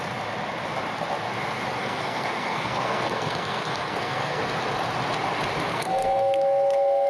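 Lionel O-gauge model trains running on three-rail track with a steady rumble. About six seconds in, a train sounds a loud, steady chord whistle of two or three notes for about two seconds, stopping near the end.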